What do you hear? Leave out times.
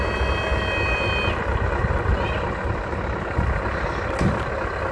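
Heavy semi-truck's diesel engine running low and steady as it slowly tows a wooden cabin on a low-loader trailer.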